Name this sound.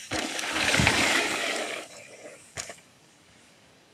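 bicycle tyres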